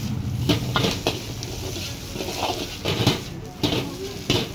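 Steel ladle clanking and scraping against a large wok during stir-frying, with about six sharp clanks at irregular intervals over a steady sizzling hiss of the frying food.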